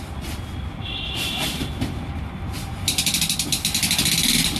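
Bamboo chick blind being rolled up by its pull cord, the cord running through the roller pulleys with a fast rattle of clicks that is loudest from about three seconds in until just before the end. A brief high squeak comes about one and a half seconds in.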